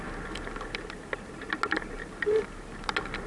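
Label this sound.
hail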